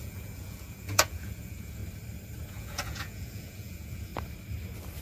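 A few short sharp clicks and taps from handling a clutch cable among engine parts, the loudest about a second in, over a low steady rumble.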